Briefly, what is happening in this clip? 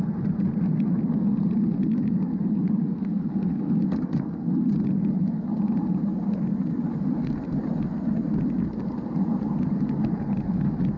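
Battery-electric 7¼-inch gauge locomotive running along its track: a steady low drone from the motor drive and the steel wheels rolling on the rails, with scattered sharp clicks over it.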